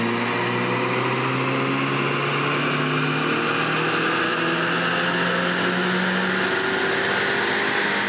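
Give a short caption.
Ford Mustang EcoBoost's turbocharged 2.3-litre four-cylinder, fitted with an Airaid intake tube, running a wide-open-throttle pull on a chassis dyno. The engine note climbs slowly and steadily in pitch for the whole pull.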